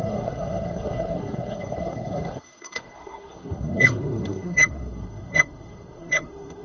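Maserati GranTurismo MC's V8 running steadily, then stopping suddenly about two and a half seconds in. A second later it starts again with a quick flare of revs and settles to idle, while a dashboard warning chime beeps six times, evenly, a little under a second apart.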